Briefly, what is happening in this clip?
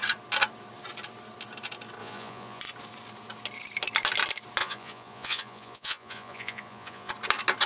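Steel parts clinking and clattering: bolts, nuts, washers and steel linkage arms of a homemade power hammer handled and bolted together, in irregular sharp clicks and knocks.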